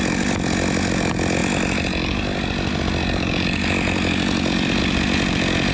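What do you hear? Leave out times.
Stihl MS 462 two-stroke chainsaw running at full throttle while cutting through a tree trunk at its base to fell it. The engine note dips and comes back up a few times.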